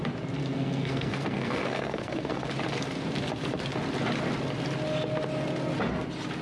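Volvo 140 excavator's diesel engine running steadily under hydraulic load, with scattered sharp cracks and snaps of brush and limbs as the bucket and thumb work through the trees, the loudest about five and a half seconds in. A short steady whine sounds briefly about four and a half seconds in.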